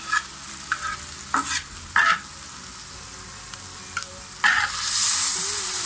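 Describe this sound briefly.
Bite-sized boneless chicken pieces sizzling in oil in a frying pan while a metal spatula scrapes and taps against the pan as they are stirred.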